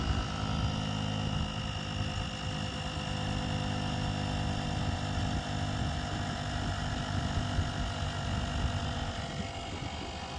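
Built-in air compressor of a CAT 1200A portable power station running steadily, pumping up a car tire toward a 40 psi setting.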